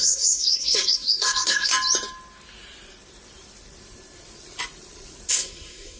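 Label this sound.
ladle and pot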